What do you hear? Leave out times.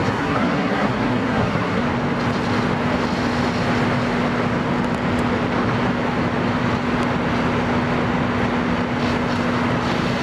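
Car driving, heard from inside the cabin: steady road and engine noise with a constant low hum.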